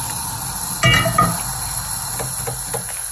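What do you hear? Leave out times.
A non-stick pot set down on the cast-iron grate of a gas hob.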